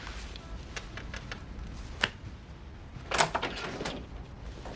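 An office door being handled: scattered small clicks and knocks over a low room hum, with a louder clunk about three and a half seconds in.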